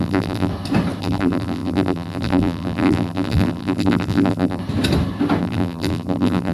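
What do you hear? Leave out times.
Beko WTK104121W front-loading washing machine turning its drum on an Eco 40 wash: a steady low motor hum with irregular splashes and soft knocks as the wet load tumbles.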